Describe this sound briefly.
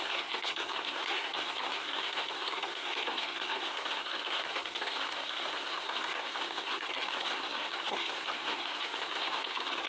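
Steady rain falling, a dense, even patter of countless small drop ticks.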